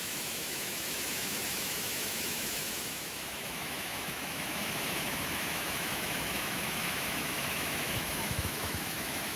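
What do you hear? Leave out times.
Waterfall: a steady rush of water pouring with force over rock ledges and splashing on the boulders below.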